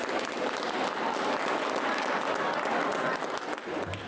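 Audience applauding, dense clapping from many hands.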